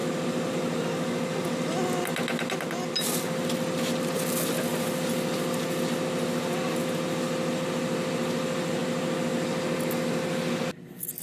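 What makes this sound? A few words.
machine hum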